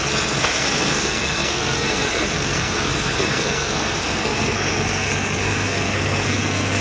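Diesel engine of a single-drum padfoot (sheepsfoot) roller running steadily as it compacts an earth embankment, with a steady low hum setting in about four and a half seconds in. A brief burst of clattering comes near the end.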